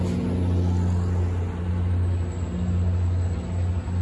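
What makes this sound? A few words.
diesel locomotive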